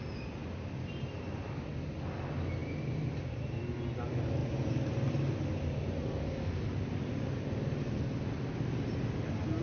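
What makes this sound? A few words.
background rumble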